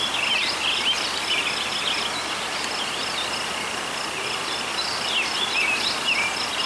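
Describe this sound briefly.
Outdoor summer ambience: birds chirping in a steady stream of short, quick notes over a constant high insect trill.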